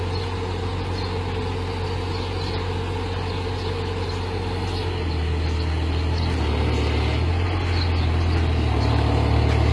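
Large engine running with a steady low hum; its pitch shifts a few times and it grows louder over the last few seconds.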